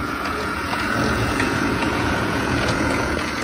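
HO scale model diesel locomotive running along the track: a faint, steady motor-and-gear whir with low rumble from the wheels on the rails and a few light ticks.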